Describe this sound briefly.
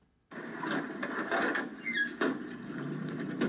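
Television soundtrack heard through the TV's speaker.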